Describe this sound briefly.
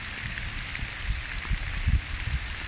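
Wet woodland ambience: a steady hiss of rain and dripping through the trees, with a few faint ticks and irregular low rumbling.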